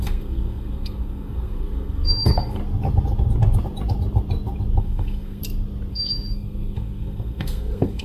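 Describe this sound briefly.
Small clicks and taps of a precision screwdriver and fingers working on a phone's screws and internal parts, over a steady low hum.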